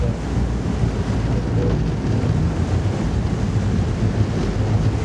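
Steady wind buffeting the microphone over the rush of open sea.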